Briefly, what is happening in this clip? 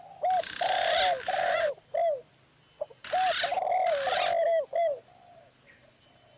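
Spotted doves (tekukur) and green pigeons (punai) calling back and forth on a bird-lure recording.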